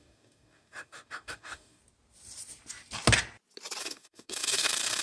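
A diecast metal toy trailer being handled, with light taps and a sharper knock a little over three seconds in. From about four and a half seconds in, a brush starts scrubbing steadily over its wet, stripper-softened paint.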